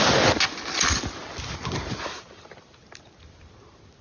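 Crunching and rustling of a person moving in snow, with a sharp click about a second in; it stops after about two and a half seconds.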